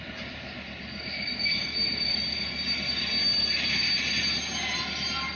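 Passenger coaches' steel wheels squealing against the rails as the train pulls away, a high-pitched, wavering squeal that swells about a second in and dies away near the end, over a low rolling rumble.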